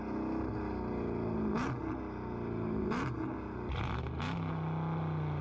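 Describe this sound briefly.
Dodge Scat Pack's 392 HEMI V8 through an aftermarket exhaust, revving hard several times, the pitch dropping and climbing again between revs, with about seven sharp cracks along the way.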